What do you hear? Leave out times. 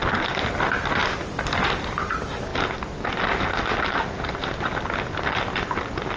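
Clear plastic zip-top bag crinkling and rustling irregularly as it is shaken and handled to empty salmon roe into a bowl of water.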